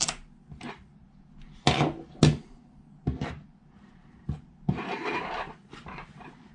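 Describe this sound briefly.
Small objects handled and set down on a desk: a series of sharp taps and clicks.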